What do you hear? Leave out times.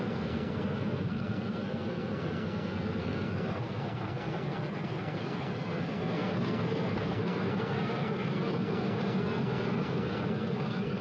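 Twin Allison V-12 piston engines of a Lockheed P-38 Lightning running on the ground at idle and taxi power, a steady engine drone.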